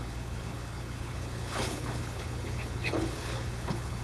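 An engine running steadily at idle, a low even hum, with two faint clicks about two and three seconds in.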